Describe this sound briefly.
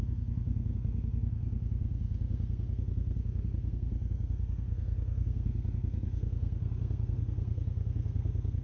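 Side-by-side UTV engine idling steadily, close by.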